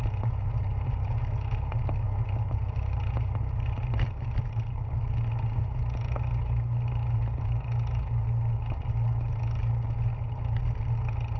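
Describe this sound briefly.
Bicycle rolling fast along a wooden boardwalk, picked up by a handlebar-mounted GoPro Hero 4: a steady, loud, low rumble of tyres, handlebar vibration and wind, with a few faint ticks.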